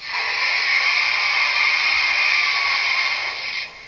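A loud, steady hiss-like noise with no clear pitch. It starts a moment in, lasts about three and a half seconds, and stops just before the end.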